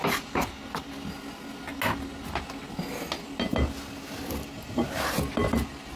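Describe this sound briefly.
Kitchen knife chopping bell pepper on a plastic cutting board.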